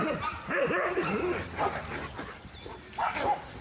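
Dogs barking in short bursts as they play: a few barks near the start, more around a second in, and again near the end.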